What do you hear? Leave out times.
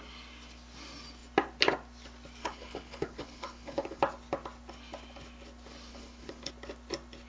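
Clinks, taps and scrapes of a wooden-bodied transitional hand plane and its metal parts being handled and reassembled with a screwdriver on a wooden workbench.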